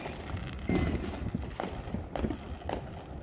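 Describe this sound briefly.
Distant fireworks going off in a string of bangs that echo.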